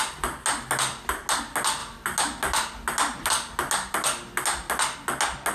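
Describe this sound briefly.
Table tennis rally of forehand drives.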